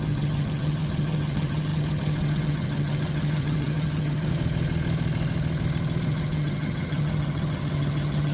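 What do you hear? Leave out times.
2010 Cummins ISB 6.7 inline-six turbodiesel idling steadily, heard close up under the open hood.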